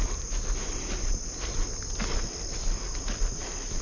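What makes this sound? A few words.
insects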